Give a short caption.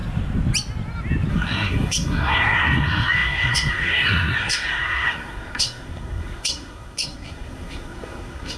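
Birds calling.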